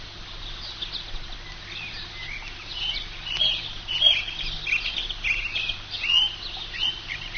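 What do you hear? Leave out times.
Eurasian coot chicks peeping: many thin, high chirping calls overlapping in bursts.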